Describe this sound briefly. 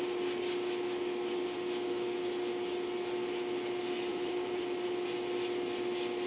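Glass-bead blast cabinet in use: compressed air and 80-grit glass beads hissing steadily from the blast gun onto a small metal bracket, over a constant machine hum.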